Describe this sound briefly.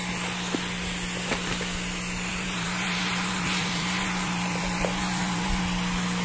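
Homemade battery-powered electric sprayer pump running steadily with both of its motors on, a low, even hum under the hiss of fine spray from the nozzle.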